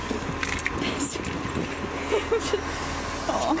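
Steady low hum of an idling vehicle engine, with brief voices and a laugh near the end.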